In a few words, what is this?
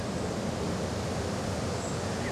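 ambient noise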